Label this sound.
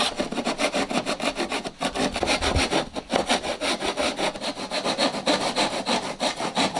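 hand saw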